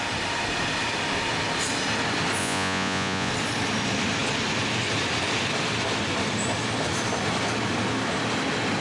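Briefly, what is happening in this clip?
Freight train of four-axle Eaos open coal wagons rolling past at close range: a steady rumble and rattle of wheels and wagon bodies on the track.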